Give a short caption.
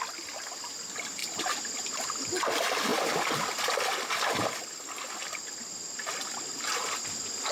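Shallow muddy water splashing and sloshing in irregular bursts as hands grope through it for fish.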